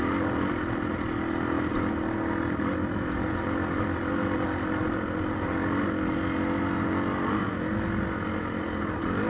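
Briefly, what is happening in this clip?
Motorcycle engine running under throttle on a dirt trail.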